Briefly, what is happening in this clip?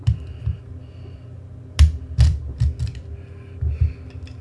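Screwdriver work on an airsoft rifle's internals: irregular sharp clicks and low knocks as the screwdriver turns and metal and plastic parts are handled and set down on the desk.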